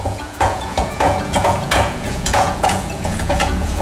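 Steel spoon stirring fried shallots and spice powders around a metal kadai: irregular metal-on-metal scrapes and knocks over a light sizzle of oil, as the spices are cooked to take off their raw taste.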